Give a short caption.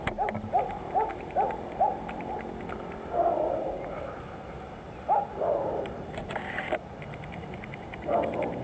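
PKP EN57 electric multiple unit rolling into the platform and braking to a stop: a steady running rumble with many short, repeated squeals from its brakes and wheels, and a few sharp clanks.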